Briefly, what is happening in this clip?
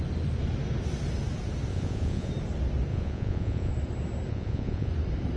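Steady low outdoor rumble.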